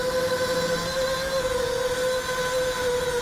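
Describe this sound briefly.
A ZMR hexacopter's electric motors and propellers whining steadily in flight, heard through its onboard camera, over an even rushing noise.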